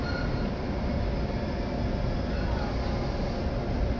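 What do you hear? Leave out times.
Steady rumble and running noise of a Joban Line commuter train, heard from inside the passenger car while the train is moving.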